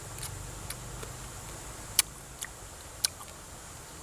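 Person chewing a mouthful of raw cactus pad with the mouth closed, giving a few sharp, wet crunching clicks, with a low hum in the first second and a half.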